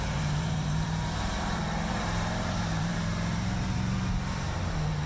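Turbocharged Cummins V903 V8 diesel of a Scammell Nubian Mk10E crash tender pulling away and driving off. The engine note is loud and steady, rising and falling a little in pitch as it drives.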